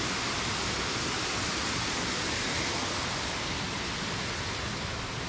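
Waterfall: water pouring down in a loud, steady rush.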